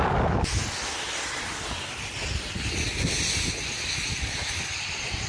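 Wind buffeting the microphone for the first moment, then a steady rush of air with a faint low rumble and a single light knock about two and a half seconds in.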